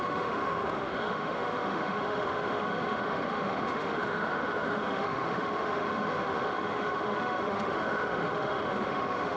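Metal lathe running under power while an insert turning tool faces off a spinning brass casting. It gives a steady machine hum with a faint steady whine over it.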